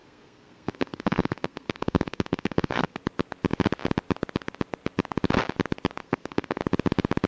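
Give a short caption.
Radio static from an analog FPV video link: steady hiss broken by irregular sharp crackles and pops that come in dense clusters, a sign of interference and a weakening signal. A faint steady hum sits under it early on.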